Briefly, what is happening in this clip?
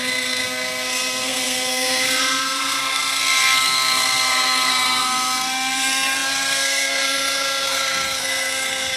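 RC model helicopter spooling up.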